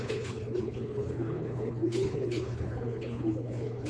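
Indoor shop ambience: a steady low hum under faint, wavering background murmur, with a couple of soft clicks about two seconds in.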